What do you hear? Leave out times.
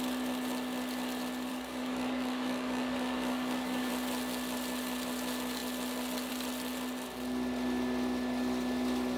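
1980 Hoover High Power Compact Exclusive (U2132) upright vacuum cleaner running steadily on its hose tools, just switched on.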